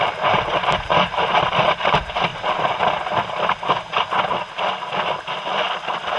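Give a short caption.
Surf water rushing and splashing against a surfboard and its nose-mounted camera as the board rides through breaking waves, with frequent irregular slaps and spray hits.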